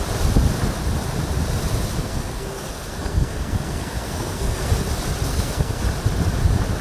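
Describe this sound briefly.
Strong wind buffeting the microphone in uneven gusts, over the wash of choppy surf.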